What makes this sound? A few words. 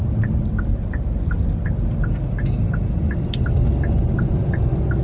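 turn signal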